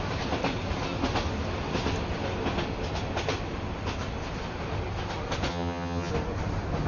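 Passenger train running at speed: a steady running noise with irregular clacks and knocks throughout.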